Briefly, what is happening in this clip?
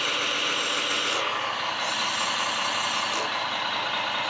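Drive motors of a homemade RC excavator chassis turning roller chains, sprockets and plastic tracks: a steady whine over a chain-and-track rattle.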